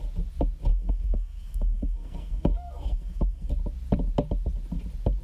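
Metal spoon stirring slime in a plastic bowl: irregular clacks and knocks of the spoon against the bowl, two or three a second, over a steady low rumble.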